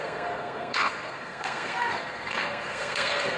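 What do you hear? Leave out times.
Ice hockey arena sound.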